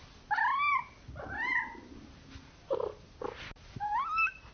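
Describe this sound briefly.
Cat meowing in a steady run of short, high mews, some rising and falling.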